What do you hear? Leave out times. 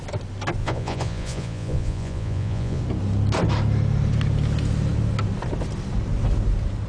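Car engine and road noise heard from inside the cabin.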